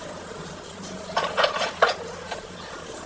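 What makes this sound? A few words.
cooking pot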